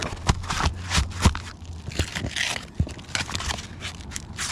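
Irregular scraping and crackling with several sharp knocks: someone moving about and handling material on a roof.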